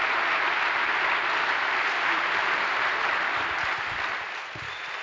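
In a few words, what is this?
applause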